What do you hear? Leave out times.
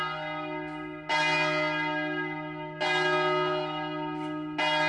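A single large bronze church bell.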